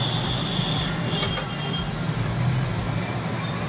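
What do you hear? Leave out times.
Road traffic noise: motor vehicle engines running steadily, mostly low-pitched, with no break.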